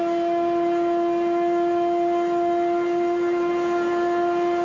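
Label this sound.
single facer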